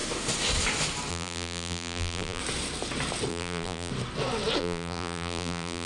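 Rustling handling noise, then a run of small clicks and rattles as the metal knob and latch of a wooden panel door are worked.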